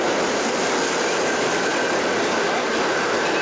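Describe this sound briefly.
R68 subway train entering an underground station and running past along the platform, loud and steady throughout.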